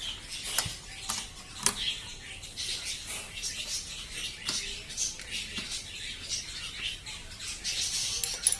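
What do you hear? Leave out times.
CPU cooler's plastic push-pin fasteners being pressed and worked with a screwdriver against the motherboard: scraping and creaking with a few sharp clicks, the pins going in tight.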